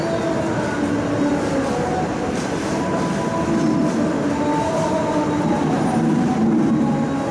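A man's voice over a loudspeaker system in an echoing hall, running on without clear pauses and smeared by reverberation so that the words are blurred.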